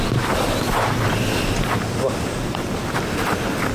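Footsteps and soft touches of a football on artificial turf, a few scattered light taps as players move with the ball.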